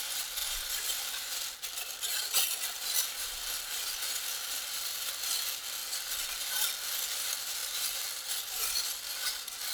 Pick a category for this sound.
Sound effects > Objects / House appliances